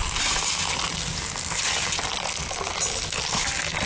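Just-boiled water pouring from a kettle into a tray of dry instant noodles: a steady splashing hiss with many small ticks through it, after a short low thump at the start.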